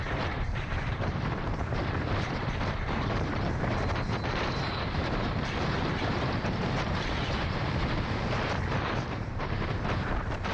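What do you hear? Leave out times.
Wind buffeting a helmet-mounted action camera's microphone at speed on a downhill mountain bike run, with constant rattles and knocks from the tyres and bike on a rough dirt trail.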